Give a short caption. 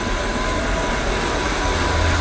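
Cordless twin-pad spinning floor cleaner running, its microfibre pads turning on a cushioned vinyl floor. A steady motor whine that wavers slightly in pitch as the cleaner is pushed about, over a low rumble that swells now and then.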